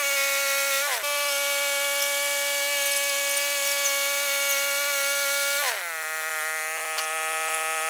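Woodland Mills HM126 portable bandsaw mill running, its gas engine driving the band blade through a cedar log at a steady high speed. The pitch dips briefly about a second in, then drops to a lower, steady note about five and a half seconds in.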